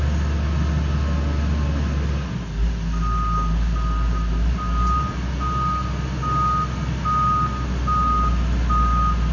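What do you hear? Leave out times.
Hydraulic excavator's diesel engine running under digging load.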